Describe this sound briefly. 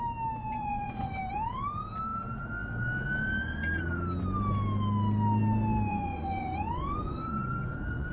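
Rescue vehicle's siren wailing.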